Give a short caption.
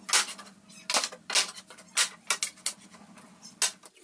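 Electric power saw running and cutting wood; the motor's whine dips and wavers under load.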